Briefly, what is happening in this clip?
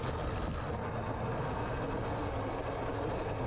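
Segway X260 electric dirt bike ridden along a sandy forest trail: a steady rush of wind on the camera mixed with tyre and drivetrain noise.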